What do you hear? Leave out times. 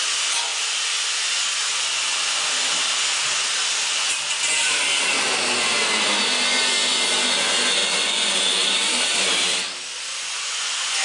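Angle grinder cutting through old truck-body sheet steel. Its high whine sags and climbs again as the disc loads up in the cut, with a few short breaks between cuts.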